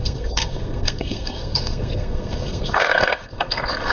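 Cooked sea snail shells clinking and clattering against each other and the plate as they are handled, with scattered light clicks and then a louder burst of clattering about three seconds in.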